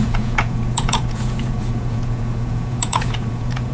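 A few faint, sharp clicks of computer input, several in quick pairs about a second or two apart, over a low steady hum.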